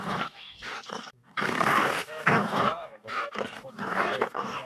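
A dog vocalizing in a series of rough, growl-like bursts, with a few short pitched sounds sliding up and down.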